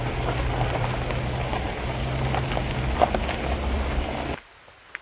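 A vehicle rolling slowly along a gravel forest road: a steady low engine and road hum with light crackling of gravel under the tyres. It cuts off abruptly about four and a half seconds in, leaving near silence with one faint click.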